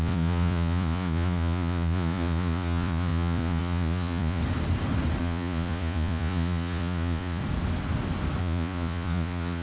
neoscenes: train at Martins house
Bremen, Germany